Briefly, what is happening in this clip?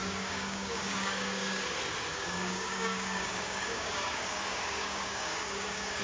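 A steady mechanical whir from a running motor.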